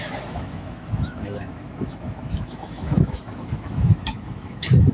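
Wind buffeting a phone microphone outdoors, coming in irregular low rumbling gusts that are strongest near the end.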